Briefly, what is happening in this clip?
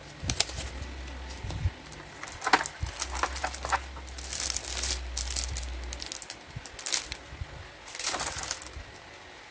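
Paper and clear plastic packaging rustling and crinkling in irregular bursts, with a few sharp handling clicks, as the instruction leaflet and the hair clipper's plastic tray are handled.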